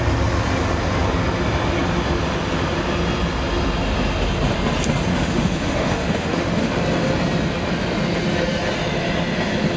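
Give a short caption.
Empty grain train passing close by.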